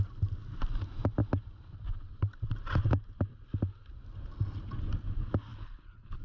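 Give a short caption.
Wind buffeting the microphone of a skier's camera at speed, with skis scraping over packed snow.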